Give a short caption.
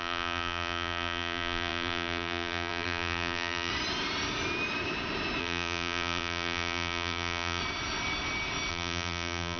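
Boeing 737-200's Pratt & Whitney JT8D turbofan engines whining and rumbling at taxi power.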